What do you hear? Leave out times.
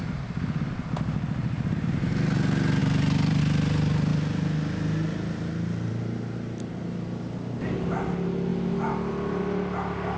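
Sport motorcycles passing one after another on a winding road, their engines revving and dropping off through the corners.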